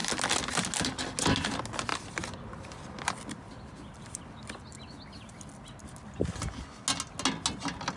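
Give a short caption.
Handling noise as a door access panel is fitted back into a car's inner door: scattered clicks, knocks and rustling.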